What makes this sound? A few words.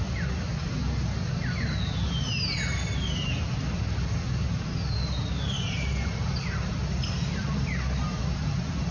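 ambience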